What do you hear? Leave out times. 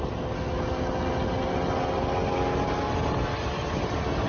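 Suzuki Bandit's inline-four engine accelerating hard.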